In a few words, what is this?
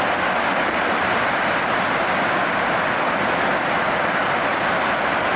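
ambient noise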